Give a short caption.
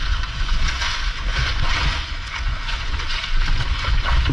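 Dry palm fronds rustling and crackling as they are gathered and dragged by hand, over a low rumble on the helmet-mounted microphone.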